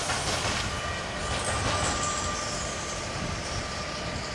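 METRANS class 386 electric locomotive running light through a rail yard: a steady rumble of wheels on rails, with a high whine that slides slowly down in pitch from about one and a half seconds in.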